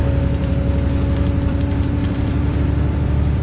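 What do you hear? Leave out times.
Alexander Dennis Enviro400 MMC double-decker bus heard from inside the passenger saloon, its diesel engine and drivetrain running steadily under way.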